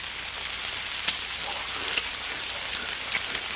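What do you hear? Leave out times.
Pork belly (samgyeopsal) sizzling steadily on a flat griddle, a constant frying hiss with a few faint pops and crackles.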